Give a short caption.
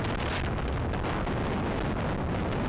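Loud, steady wind rush buffeting the microphone, from riding along on a road bicycle at speed.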